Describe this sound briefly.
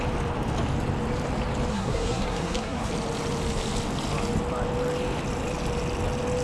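Wind rushing over the microphone of a bike-mounted camera, mixed with mountain bike tyres rolling over wet pavement, all at a steady level, with a steady mid-pitched hum underneath.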